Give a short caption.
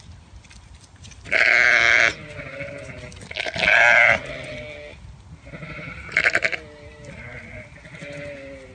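Zwartbles sheep bleating over and over.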